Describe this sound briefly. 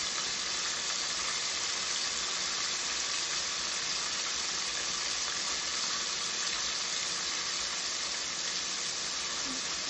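Small whole fish shallow-frying in hot oil in a pan: a steady sizzle.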